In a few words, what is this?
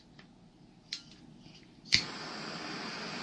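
gas torch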